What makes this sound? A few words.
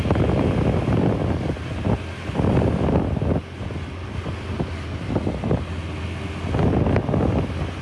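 wind noise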